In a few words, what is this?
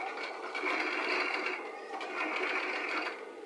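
sewing machine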